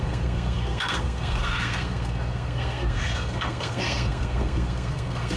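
Steady low hum of the fishing boat's engine machinery running, with a few brief sharper noises over it, the loudest about a second in.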